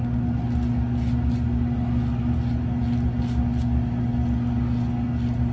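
Double-edge safety razor (iKon 102 with a Bluebird blade) scraping through lathered stubble in short strokes on an across-the-grain pass, faint under a steady low electrical hum.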